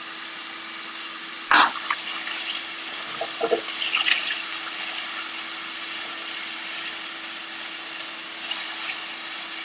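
Diced onion sizzling faintly in olive oil in a stainless steel pot, being stirred with a spatula, with a faint steady hum underneath. A single sharp knock about one and a half seconds in is the loudest sound, followed by a few light clicks a couple of seconds later.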